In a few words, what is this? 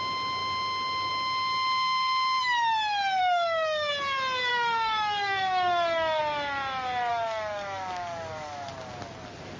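siren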